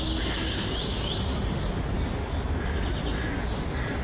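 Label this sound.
birds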